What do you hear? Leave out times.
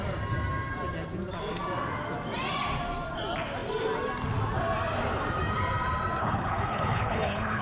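Basketball bouncing on a wooden gym floor amid players' and coaches' voices.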